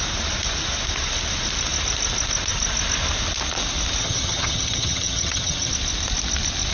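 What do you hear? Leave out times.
Bonfire of dry sticks burning, crackling with irregular sharp pops over a low steady rumble.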